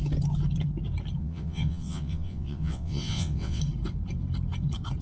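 A person biting into and chewing a crispy breaded fried chicken nugget: soft, irregular crunches and mouth clicks over a steady low hum.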